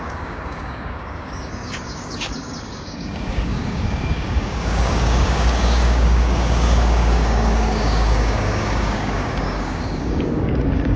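Road traffic in a town: a low rumble of passing vehicles that swells about three and a half seconds in and eases a little near the end.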